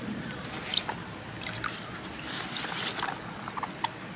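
Water sloshing and splashing in a plastic tub as a guinea pig is washed by gloved hands, with scattered small wet clicks and squishes.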